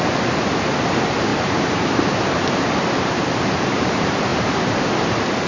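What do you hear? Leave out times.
River water running over shallow gravel, a steady even noise with no breaks.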